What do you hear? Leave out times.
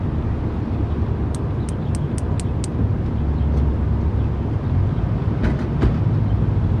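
Male Platypedia putnami cicada clicking its wings, the species' mate call.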